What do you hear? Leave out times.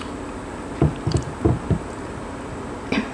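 Hands picking apart a cooked spiny lobster's shell, with chewing: scattered small cracks and clicks over a steady background hiss.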